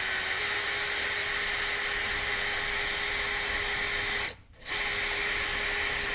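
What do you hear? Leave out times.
DeWalt cordless drill with a 3 mm bit drilling out an old pop rivet in a sliding door's lock plate.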